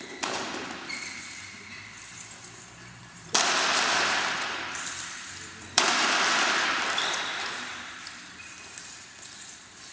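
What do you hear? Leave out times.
The steel links of a kung fu chain weapon clinking and ringing, with several sharp strikes that echo in a large hall.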